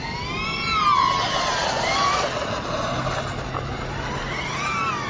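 Brushless motors and propellers of a 5-inch FPV quadcopter weighed down by an oversized 5000 mAh 6S battery, whining as they change speed with the throttle. The pitch rises and falls several times, peaking about a second in and rising again near the end.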